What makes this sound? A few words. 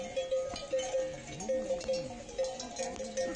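cowbell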